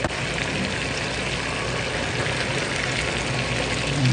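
Soy-seasoned broth with chicken, onion and shiitake at a steady boil in a frying pan: an even bubbling, crackling sizzle.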